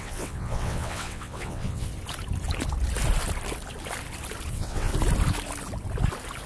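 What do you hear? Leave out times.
Wind buffeting the microphone in uneven gusts, a low rumble over a steady hiss, with faint footsteps splashing on wet sand and shallow water.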